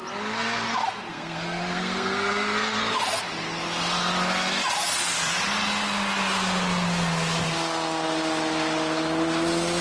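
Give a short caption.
Nissan 200 SX engine accelerating hard, its revs climbing through three gear changes.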